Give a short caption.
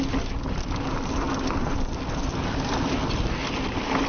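Electric mountain bike riding along a trail: tyres rolling, the bike rattling over rough ground and wind on the mic, with the hum of the electric drive motor coming and going.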